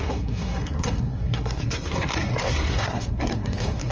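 Paper banknotes and clear plastic binder envelopes being handled: soft rustling with scattered light clicks.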